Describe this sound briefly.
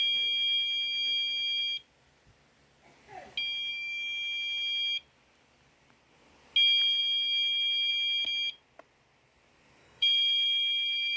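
Piezo buzzer of a pigeon clock's anti-theft alarm sounding in a repeating on-off pattern.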